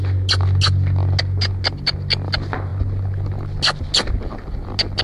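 Sharp, irregular clicks, about three a second, from a horse gaiting on arena sand under a rider, over a steady low hum that fades out near the end.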